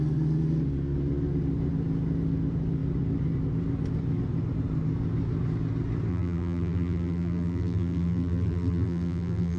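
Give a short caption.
Benelli TNT600i motorcycle's inline-four engine and exhaust running at a steady engine speed.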